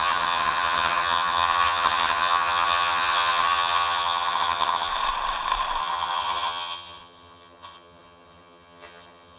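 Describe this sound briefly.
A red pyrotechnic distress hand flare, nine years past its expiry date, burning with a loud, steady hiss.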